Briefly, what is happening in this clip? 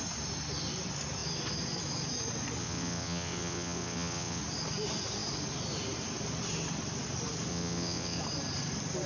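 Steady high-pitched drone of insects.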